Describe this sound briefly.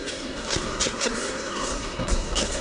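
Airsoft guns firing single shots.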